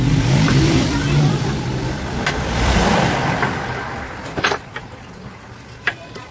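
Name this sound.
vehicle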